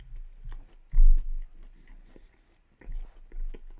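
A man chewing food close to a microphone: a run of small wet clicks and smacks. A dull low bump about a second in is the loudest sound, with two smaller ones near the end.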